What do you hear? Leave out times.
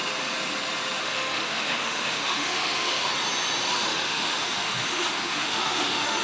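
Arnica Hydra Rain Plus washing vacuum cleaner running at full, powerful suction, its clear nozzle drawn over a carpet.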